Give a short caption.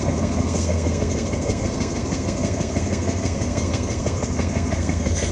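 Roper washing machine running, with a steady low motor hum.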